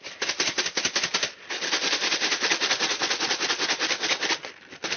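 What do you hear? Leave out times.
Corn-cob pet bedding rattling inside a sealed plastic deli container shaken hard by hand to coat it with acrylic paint: a loud, fast, continuous rattle broken by several brief pauses.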